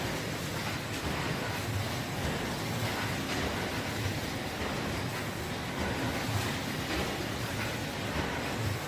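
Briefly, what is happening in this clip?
An automatic 20-litre pail can making machine running: a steady, dense mechanical clatter as the cans are moved along through its stations, with low knocks now and then.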